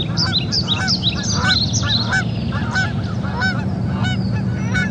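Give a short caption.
Several birds singing and calling in short, rapid, repeated phrases.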